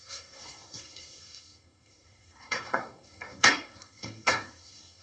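Dishes and a container being handled on a kitchen counter: a few faint clicks, then several sharp clinks and knocks about two and a half to four and a half seconds in.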